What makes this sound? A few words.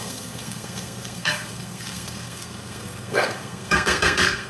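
dog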